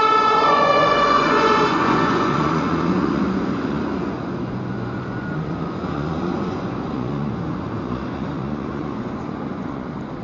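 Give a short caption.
An emergency vehicle passing under a German two-tone siren (Martinshorn), the horn switching back and forth between a high and a low tone. The vehicle is heard coming closer first.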